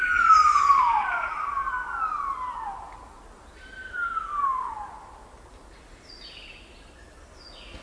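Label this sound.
satin bowerbird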